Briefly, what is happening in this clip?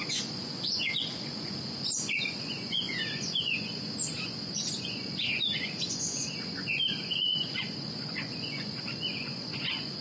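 Outdoor nature ambience.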